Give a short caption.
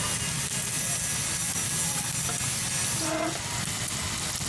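An egg frying in hot oil in an iron kadai, with a steady crackling sizzle, a steel spatula knocking against the pan a few times, and a constant low rumble underneath.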